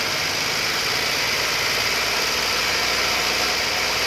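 Volkswagen Polo 1.2 petrol engine being revved lightly and held off idle, slowly getting louder as the revs rise. Its oil pressure is healthy.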